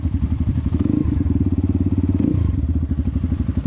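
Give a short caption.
Motorcycle engine running under way.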